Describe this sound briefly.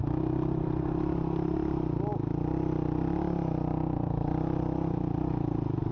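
Honda 400EX quad's single-cylinder four-stroke engine running hard under throttle while drifting in snow.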